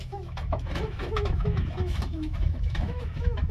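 Dog whining in a quick series of short, high-pitched whimpers, about three or four a second, while it works its nose at the find in the woodpile.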